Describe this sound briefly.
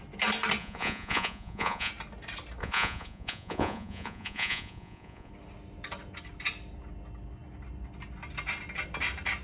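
Bolts, washers and nylock nuts clinking against the steel nose cone bracket and bike channel of an e-bike carrier as they are fitted by hand: scattered metallic clicks and clinks in short clusters.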